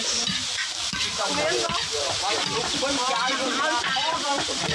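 Crickets roasting in a large aluminium wok, tossed with a metal spatula: a steady sizzle and rustle of the insects, with the spatula scraping and knocking on the pan.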